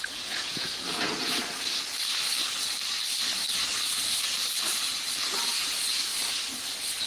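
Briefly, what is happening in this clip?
Oyster mushrooms and apple frying in a wok over a wood fire.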